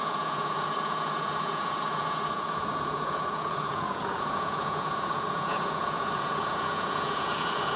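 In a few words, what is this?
milling machine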